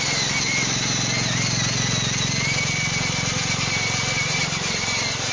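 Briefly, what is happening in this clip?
Small electric drive motor of a homemade battery-powered ride-on toy truck whining steadily as the truck drives over dirt, its pitch wavering slightly with the load.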